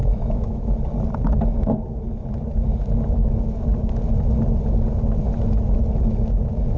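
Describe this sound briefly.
Wind buffeting a bike-mounted action camera's microphone over the steady rumble of bicycle tyres rolling fast on a gravel road.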